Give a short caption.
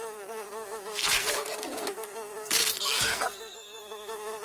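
A fly buzzing steadily, its hum wavering slightly in pitch, broken by repeated short, sharp clicks and knocks.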